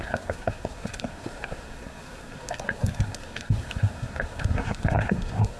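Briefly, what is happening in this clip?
Muffled water heard from underwater.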